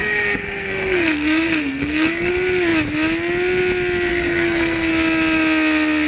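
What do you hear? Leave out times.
Racing motorcycle engine heard from on board at high revs, its pitch climbing with short breaks at each upshift.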